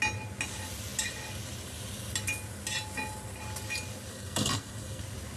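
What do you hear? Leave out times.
Whole eggplants sizzling in a dry, very hot mini cast-iron Dutch oven, cooking in their own moisture with no oil. Metal tongs clink against the pot as they are turned, with a few loud clanks of cast iron and many small clicks.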